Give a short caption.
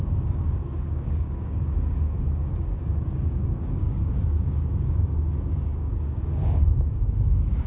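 Road noise inside a moving car: a steady low rumble of the engine and tyres on asphalt.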